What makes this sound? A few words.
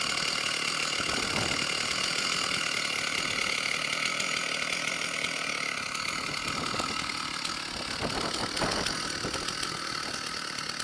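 chainsaw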